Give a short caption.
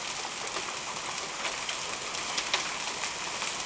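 Gumball-sized hail falling with rain onto wet concrete and asphalt: a dense patter of sharp pellet hits and splashes over a steady hiss. It grows steadily louder as the hail thickens.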